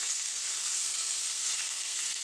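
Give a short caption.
Beef burger patties sizzling steadily in a hot frying pan as they are turned over with a plastic spatula, freshly flipped raw sides searing.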